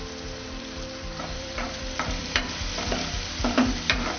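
Halved grapes and red chilli powder sizzling in ghee in a non-stick pan. From about one and a half seconds in, a metal spatula stirs the mix, scraping and tapping against the pan several times.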